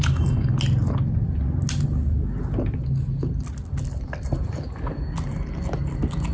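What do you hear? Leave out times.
Close-miked chewing of mutton biryani eaten by hand, with many small mouth clicks and bites.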